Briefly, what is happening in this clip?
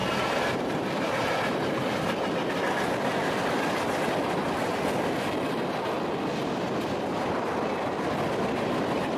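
Freight train of boxcars rolling past close by.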